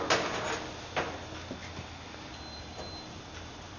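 A few light clicks and taps of glassware being handled during a drop-by-drop titration, the sharpest about a second in, over a faint steady hum.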